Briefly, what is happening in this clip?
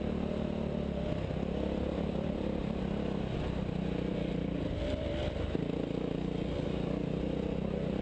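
Enduro dirt bike engines running under way on a gravel trail, with wind and rattle noise over an onboard camera.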